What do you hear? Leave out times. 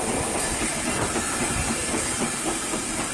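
LNER B12 4-6-0 steam locomotive 8572 approaching and passing on the adjacent track.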